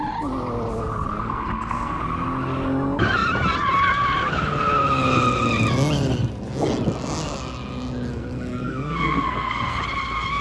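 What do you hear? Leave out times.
Drift cars sliding through a course: engines revving up and down sharply as the drivers work the throttle, over the hiss and squeal of spinning tyres.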